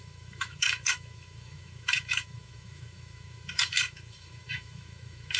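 Sharp clicks of computer input while painting in Photoshop, mostly in pairs about a fifth of a second apart, four times, with a few fainter single clicks. A faint steady low hum lies under them.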